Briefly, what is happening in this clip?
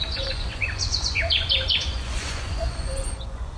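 Several songbirds singing and calling over a low rumble.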